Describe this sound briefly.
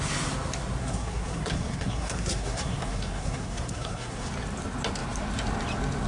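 A few light clicks and taps as hands work at the lower mounting end of a chrome jail bar against the window frame.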